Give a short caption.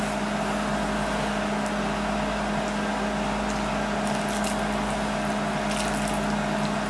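Steady humming of a kitchen appliance's motor, even and unbroken.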